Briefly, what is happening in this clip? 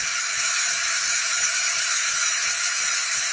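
Philips fully automatic coffee machine frothing milk into a glass: a steady hiss of steam and foaming milk that starts abruptly and keeps on, with a fast, even pulse underneath.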